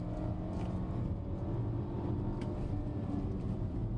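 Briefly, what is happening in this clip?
BMW F30 330i's 2.0-litre turbocharged four-cylinder engine heard from inside the cabin, pulling hard with its pitch rising and falling again and again over steady tyre and road noise.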